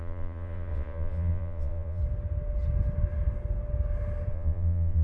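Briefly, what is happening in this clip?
Twin turbofan engines of an Emirates Boeing 777 at takeoff thrust as the jet climbs out.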